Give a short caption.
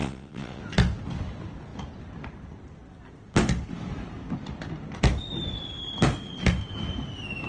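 Aerial firework shells bursting with sharp bangs, over a dozen at irregular intervals, with a low rumble between them.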